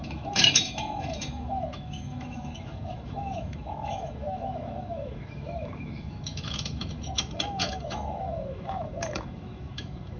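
A bird calling over and over in short rising-and-falling notes, with sharp metallic clinks and taps of hand tools on the engine parts now and then, the loudest about half a second in and a cluster around six and a half to seven and a half seconds in.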